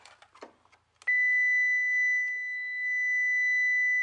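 Electrical circuit tester beeping with one steady high tone for about three seconds, starting a little over a second in after a few clicks of the probes being set in place. The beep signals continuity to positive on the wiring of the crankshaft position sensor circuit being traced for fault code P0335.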